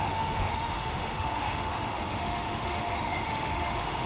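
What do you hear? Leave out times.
A long JR Freight container train passing: container wagons rolling steadily along the track with a continuous rumble and clatter. A steady high-pitched ring runs over it, and strong wind buffets the microphone.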